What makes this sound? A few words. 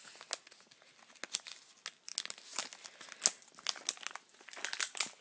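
treat bag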